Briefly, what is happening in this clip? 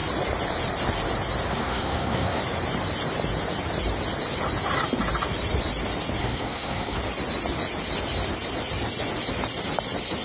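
A steady chorus of insects trilling high-pitched in the trees.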